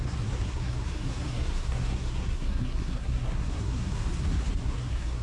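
A sportfishing boat's engine running with a steady low drone, under an even wash of wind and water noise.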